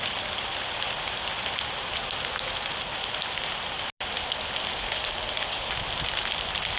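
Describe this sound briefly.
Steady faint hiss with scattered light ticks and crackles, the rustle of an opossum walking over dry fallen leaves.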